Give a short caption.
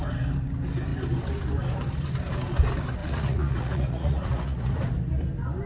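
Store ambience: indistinct distant voices over a steady low hum.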